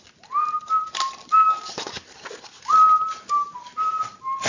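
Someone whistling a short tune of held notes with small steps in pitch, over light clicks and scraping of a pocket knife cutting through corrugated cardboard.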